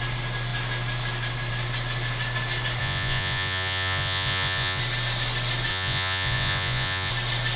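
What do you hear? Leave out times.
Sound decoder of an N-scale Atlas ALCO S-2 model diesel locomotive playing through its small onboard speaker.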